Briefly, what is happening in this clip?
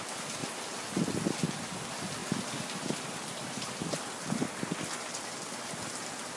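Summer thunderstorm downpour: a steady hiss of heavy rain.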